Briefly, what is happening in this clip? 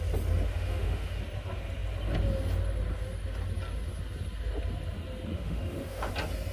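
Heavy diesel engine of a Hyundai Trago dump truck running steadily as the tipped bed unloads sand, with a few sharp knocks.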